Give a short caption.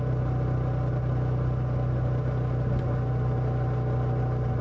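Motorcycle engine running at a steady speed: a constant drone with no change in revs.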